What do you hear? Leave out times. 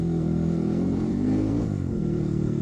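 Kawasaki KLX140G's single-cylinder four-stroke engine running under way on a dirt trail, its pitch rising and falling over and over as the throttle opens and closes.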